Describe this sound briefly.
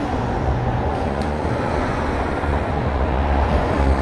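Steady low rumble of motor vehicles and street traffic, with a few faint clicks.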